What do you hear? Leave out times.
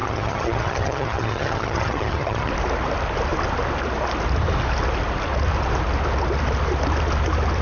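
Steady rush of creek water flowing over a shallow riffle.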